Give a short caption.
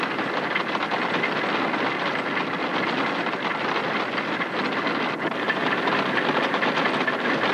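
Albion patent grinding mill running steadily as it grinds grain: a loud, continuous mechanical noise.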